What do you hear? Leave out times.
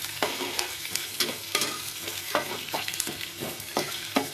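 Onions, peanuts and cashews sizzling in oil in a metal kadai, with steady frying hiss. A spatula stirring the mix clicks and scrapes against the pan over and over, with a couple of louder knocks.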